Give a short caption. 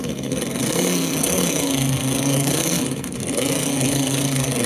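Small electric motor of an HO scale Bowser 2-8-0 steam locomotive chassis running at low speed on the bench, turning the gears and driving wheels to work fresh grease through the gear mesh.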